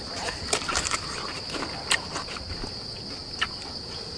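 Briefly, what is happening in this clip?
Close-up eating and chewing: frequent short smacks and crunches, over a steady high insect drone.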